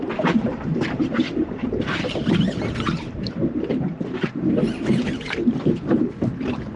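A conventional fishing reel being cranked under load during a fish fight, its gears clicking and whirring irregularly, mixed with water slapping against a small boat's hull.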